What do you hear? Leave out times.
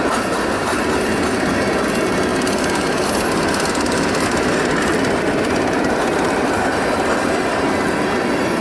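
Empty Bessemer & Lake Erie hopper cars rolling past: a steady rumble and rattle of steel wheels on the rails.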